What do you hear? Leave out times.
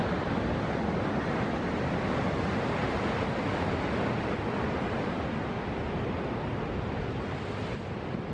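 Heavy sea surf breaking and churning against limestone cliffs, a continuous rushing wash of water, with wind buffeting the microphone.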